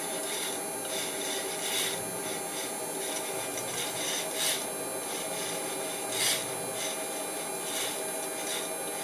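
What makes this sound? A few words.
altimeter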